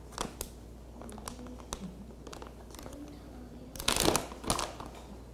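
Plastic bag crinkling as it is handled and opened, with a few light clicks on the counter; the loudest rustle comes about four seconds in.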